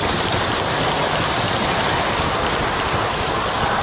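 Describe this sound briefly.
Gauge 1 live-steam model locomotive running on track: a steady steam hiss with fast, light clicking of wheels on the rails.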